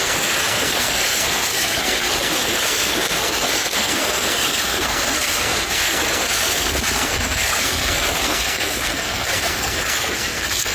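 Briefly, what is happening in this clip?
Shallow seawater splashing and sloshing as a person wades through it, with wind buffeting the microphone.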